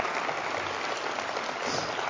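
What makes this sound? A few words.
applause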